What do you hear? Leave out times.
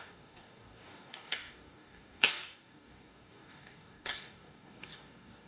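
Clicks and knocks of a wooden quick-release plate being handled and snapped into a plastic tripod head's clamp.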